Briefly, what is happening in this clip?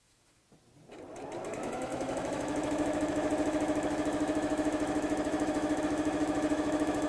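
Electric sewing machine stitching through cotton fabric and zip tape.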